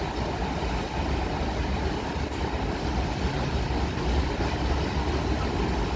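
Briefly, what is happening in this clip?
SM42 (6Dg) diesel shunting locomotive running with a steady low rumble that grows slowly louder.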